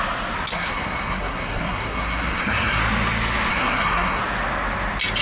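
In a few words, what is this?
vehicle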